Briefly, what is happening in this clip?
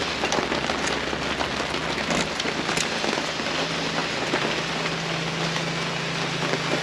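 Steady rain falling on the surfaces around the caravan. A few sharp clicks and knocks come through it.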